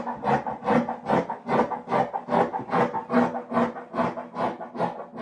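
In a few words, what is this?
scissors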